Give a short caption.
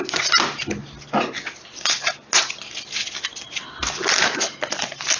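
Clear plastic card sleeves crinkling and rustling as trading cards are slid into penny sleeves and a rigid top loader, in irregular bursts with a few sharp clicks.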